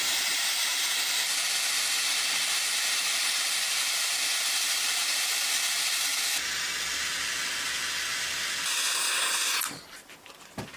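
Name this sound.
gas torch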